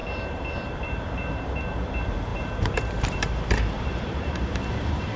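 Railroad grade-crossing warning bell ringing in quick, even dings over the low rumble of an approaching train. A few sharp clicks or knocks come around three to four seconds in.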